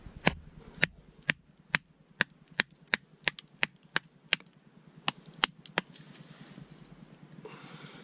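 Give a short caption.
Hatchet chopping and splitting dry, knotty dead wood on a stump chopping block.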